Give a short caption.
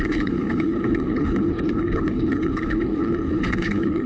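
Steady rumble of wind and road noise on a bicycle-mounted camera during a road-bike ride on city streets, with frequent small clicks and rattles throughout.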